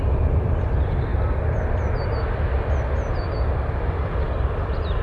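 Twin-engine Boeing 777-240ER jetliner climbing away after takeoff, its engines a steady, distant low rumble. A small bird chirps a few times over it.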